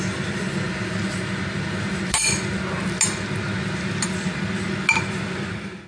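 Dishes and utensils clinking three times, short sharp clinks over a steady low hum.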